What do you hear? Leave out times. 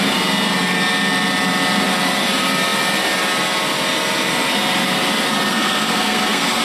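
iRobot Roomba 975 robot vacuum running steadily as it cleans a hard laminate floor: a constant motor hum with several fixed pitches over a steady hiss.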